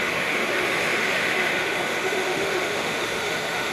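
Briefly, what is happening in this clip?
Electric countertop blender motor running steadily, blending mango juice.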